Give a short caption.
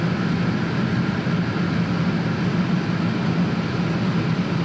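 Jet airliner cabin noise in flight: a steady, unchanging low rush of engine and airflow through the fuselage.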